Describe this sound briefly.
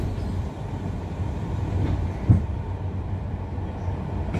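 Steady low rumble of a New Routemaster hybrid bus standing at a stop, heard from inside on the upper deck.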